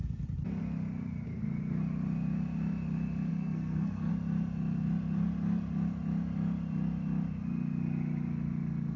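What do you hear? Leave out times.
Polaris Sportsman 850 ATV's twin-cylinder engine running hard in deep mud. It holds steady revs, steps its pitch a couple of times.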